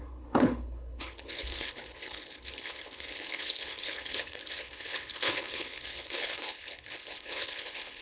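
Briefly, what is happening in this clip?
Thin clear plastic bag crinkling and tearing as a small speaker is unwrapped from it, in two long stretches with a sharp click between them.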